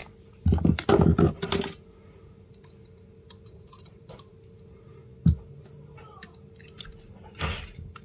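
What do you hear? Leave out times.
Hands handling wire, pliers and a small glass jar: scattered clicks and taps as the wire is twisted around the jar's neck with pliers.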